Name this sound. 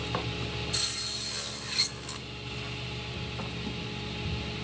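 table saw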